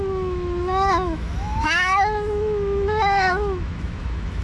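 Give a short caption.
Two cats yowling at each other in a territorial standoff: long, drawn-out, wavering yowls traded back and forth.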